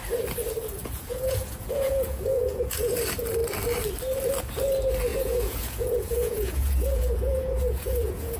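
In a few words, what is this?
pigeon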